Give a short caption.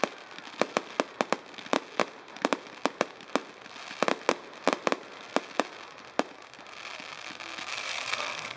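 Aerial fireworks firing in a rapid barrage.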